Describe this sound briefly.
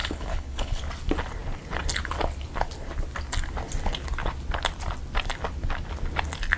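Close-miked eating: chewing and biting saucy chicken, flatbread and egg, with frequent sharp wet clicks and crunches at an uneven pace, over a steady low hum.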